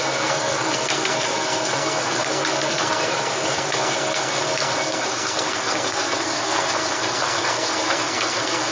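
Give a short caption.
South Bend 11 metal lathe running, its spindle turning a steel chuck back plate while a boring bar single-point cuts the internal spindle thread.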